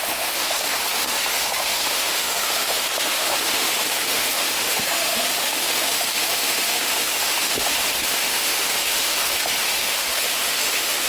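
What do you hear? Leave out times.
Spring water running steadily from a thin pipe spout into a stone basin.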